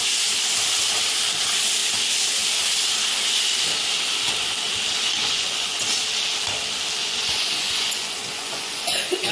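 Onion-tomato masala sizzling with a steady hiss in a kadai while a wooden spatula stirs and scrapes through it, frying the tomatoes until they break down; a few sharper scrapes near the end.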